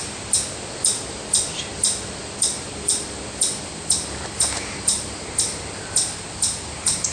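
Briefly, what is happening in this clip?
An insect chirping outdoors.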